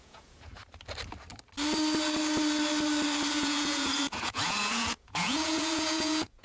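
Cordless drill running in three bursts, spinning a sandpaper-wrapped dowel inside the rubber bore of an outboard water-pump impeller to enlarge it. The first run is about two and a half seconds long. The next two are shorter, each rising in pitch as the motor spins up, and all of them stop abruptly.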